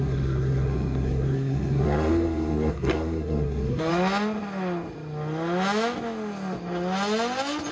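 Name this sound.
car engine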